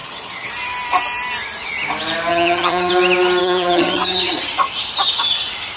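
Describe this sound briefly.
Farm ambience: a steady high insect drone under scattered calls from farm animals.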